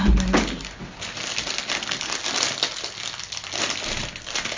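Clear plastic sweet bag crinkling and rustling as hands reach in and take out bonbons.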